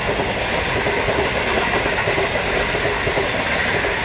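Stainless-steel passenger carriages rolling past close by: a steady rumble of wheels on rail with a thin, steady whine above it.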